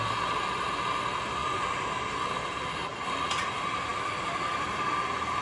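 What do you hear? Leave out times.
Handheld butane gas torch burning with a steady hiss as it heats a stainless steel pipe at the bend.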